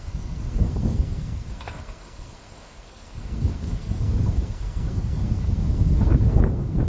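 Wind buffeting the microphone: a gusting low rumble that eases about two and a half seconds in and builds again toward the end.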